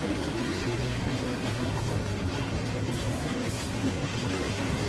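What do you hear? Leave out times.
Double-stack intermodal freight train passing at close range: a steady clatter and rumble of its wheels on the rails.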